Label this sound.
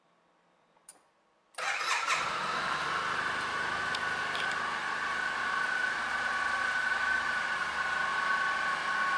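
scooter engine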